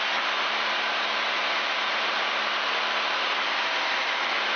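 Single-engine Cessna's piston engine and propeller running steadily in flight, heard inside the cabin as a constant drone with a steady low hum.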